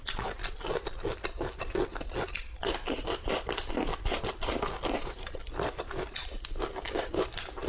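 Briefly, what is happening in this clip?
Close-miked chewing and biting of food, a continuous run of sharp mouth clicks and smacks.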